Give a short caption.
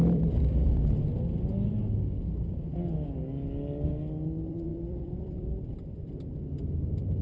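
1999 Pontiac Trans Am WS6's LS1 V8 heard from inside the cabin, its revs rising and falling again and again as the car is driven hard through an autocross course.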